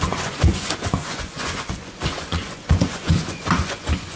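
Paper towel being pressed and patted against a whole raw fish on a wooden cutting board to dry it, making a series of soft, uneven thumps.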